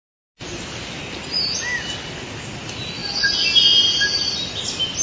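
Birds chirping and whistling over a steady background hiss, a nature ambience that starts about half a second in after a brief silence.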